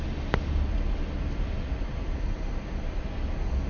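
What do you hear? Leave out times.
Steady low rumble of a car's engine and tyres heard from inside the cabin while driving along a highway.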